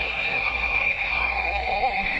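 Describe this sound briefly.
A few faint knocks.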